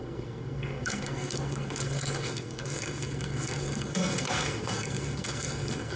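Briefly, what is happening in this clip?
Wire whisk stirring a milky gelatin mixture in a stainless steel saucepan as it nears the boil.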